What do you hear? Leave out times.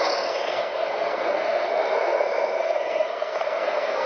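Radio-controlled Volvo wheel loader model at work.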